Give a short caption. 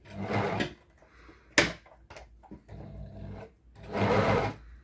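Scattered handling noises of sewing-machine parts: a few sharp clicks and taps from the metal bobbin case, bobbin and plastic machine parts being set down and fitted.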